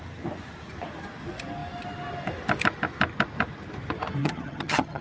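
Socket ratchet wrench clicking in quick runs from about halfway through, as bolts on the engine are undone. There is a single knock right at the start.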